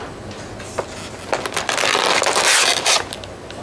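Clear plastic punnet crackling and crinkling as a hand grips and lifts it: a click about a second in, then a dense run of crackles for about two seconds.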